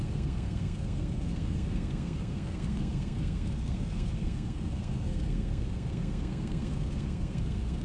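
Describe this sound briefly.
Steady road noise heard inside a car's cabin while driving on a wet highway: a low rumble of tyres and engine with a lighter hiss above it.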